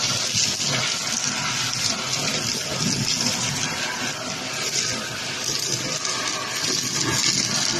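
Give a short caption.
Shark vacuum running with a crevice nozzle, sucking up a pile of fluff, popcorn kernels and craft bits from a carpet: a steady, hissing rush of air.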